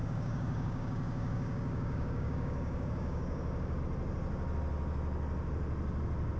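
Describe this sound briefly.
Fishing boat's engine running steadily as the boat moves at sea, a constant low drone with a hiss of water and wind over it.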